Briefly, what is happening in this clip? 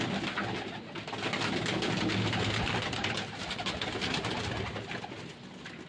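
Domestic pigeons cooing.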